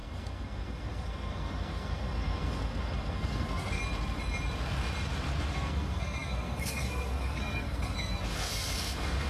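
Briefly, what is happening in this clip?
Diesel-electric freight locomotives passing close by, their engines rumbling heavily while the lead unit's air horn sounds repeatedly for a grade crossing. A crossing bell dings steadily underneath.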